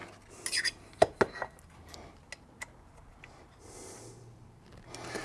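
Hands handling an aluminium plate and small metal parts on a workbench: a few sharp clicks and taps about half a second in, then a soft brief brushing sound about three and a half seconds in.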